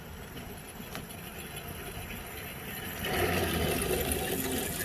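Small engine of a ride-on miniature railway locomotive idling steadily, growing louder a little over halfway through.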